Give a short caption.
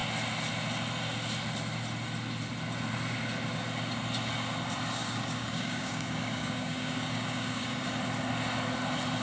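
John Deere 2058 combine harvester working as it cuts winter wheat.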